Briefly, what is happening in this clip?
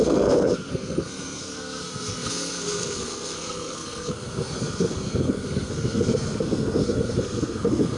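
Moki S180 five-cylinder radial engine on a large-scale RC La-7 warbird, heard as a faint, steady, distant drone that wavers slightly in pitch as the plane flies overhead. Wind buffeting on the microphone is the loudest sound.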